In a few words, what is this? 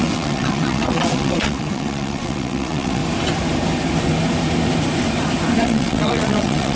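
spatula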